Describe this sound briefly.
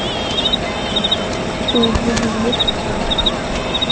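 Night-time ambience.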